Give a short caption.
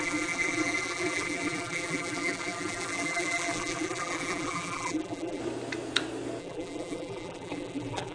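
Band saw with a 3/16-inch blade running steadily while cutting spalted wood.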